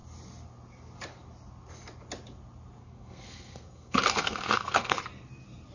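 Handling noise at a reloading bench: a couple of light clicks, then about four seconds in a loud burst of close clattering and rustling lasting a little over a second as a hand moves right by the phone.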